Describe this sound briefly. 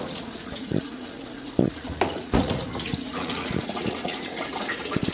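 Eureka Forbes Aquasure Xpert RO water purifier running, with a steady hum and water rushing through it. Sharp knocks and clicks come as the tubing and fittings at its base are handled.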